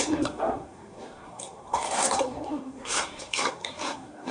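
Close-miked eating sounds: wet lip smacks and chewing, with fingers being sucked clean, in a string of short clicks and smacks.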